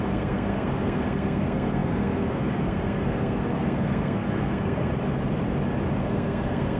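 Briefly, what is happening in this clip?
Steady hum of an E7-series Shinkansen train standing at the platform, its air-conditioning and equipment fans running, with a few steady tones over an even hiss.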